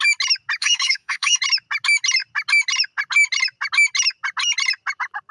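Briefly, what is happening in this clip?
Grey francolin calling loudly.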